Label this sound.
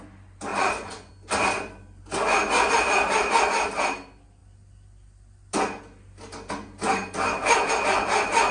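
engine starter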